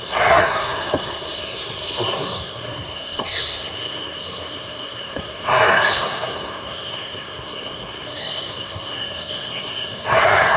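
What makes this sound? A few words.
barking deer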